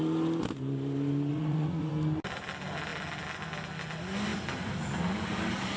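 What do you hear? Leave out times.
Mitsubishi Lancer Evolution rally cars' turbocharged four-cylinder engines accelerating hard, one car after another. Each runs up through the gears, with the revs climbing in steps and dropping back at every shift.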